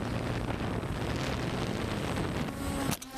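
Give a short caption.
DJI quadcopter in flight with wind on the microphone.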